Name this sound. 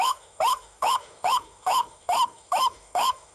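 waterhen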